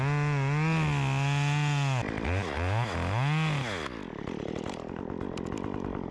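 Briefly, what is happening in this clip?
Stihl chainsaw running at full throttle with its pitch wavering as it works through the wood.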